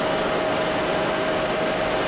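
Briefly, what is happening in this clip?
Steady fan-like whir of a running ZVS induction heater rig and its water-cooling setup, an even hiss with a constant mid-pitched hum over it.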